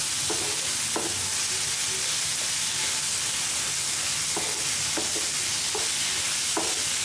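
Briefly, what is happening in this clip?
Onion-tomato masala sizzling steadily in a non-stick pan while a wooden spatula stirs and mashes the softened tomatoes, with a few soft spatula scrapes now and then.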